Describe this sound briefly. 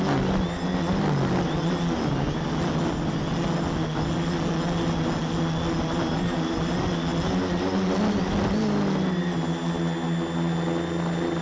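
Four MultiStar 2212 920kv brushless motors spinning 10x4.5 propellers on a 450-size quadcopter, heard from a camera mounted on its frame.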